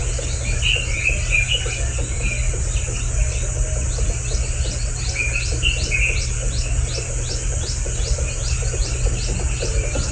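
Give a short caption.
Nature ambience of insects and birds.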